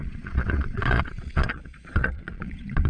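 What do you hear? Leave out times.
Underwater sound picked up by a diver's handheld camera housing.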